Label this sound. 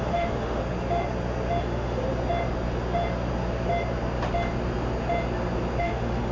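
pulse oximeter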